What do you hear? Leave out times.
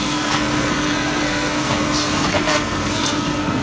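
Melamine tableware edge grinding machine running: a steady motor hum under the rasping of the grinding head on the plate rims.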